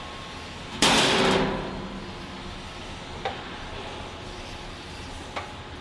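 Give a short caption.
Steady machine hum from the kettle's 7½ HP scrape agitator drive running.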